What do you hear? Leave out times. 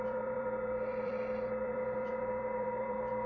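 Tecsun PL-990x shortwave receiver in USB mode on the 20 m band putting out PSK31 digital-mode signals over band hiss: several steady tones at different pitches, the strongest a low tone near 500 Hz.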